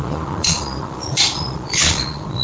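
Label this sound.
metal clicks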